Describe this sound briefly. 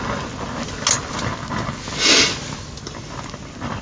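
Small handling noises in a quiet room.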